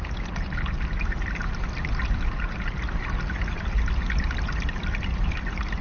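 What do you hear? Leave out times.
Small forest stream trickling steadily over stones.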